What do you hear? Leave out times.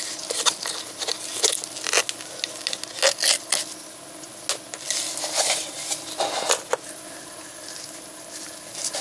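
Foil seal being peeled and torn off the neck of a plastic motor-oil bottle, with foil crinkling and a scatter of sharp clicks and taps from the bottle and cap being handled.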